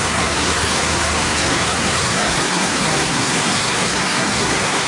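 Heavy rain pouring steadily onto a flooded street, a constant even hiss of drops hitting standing water.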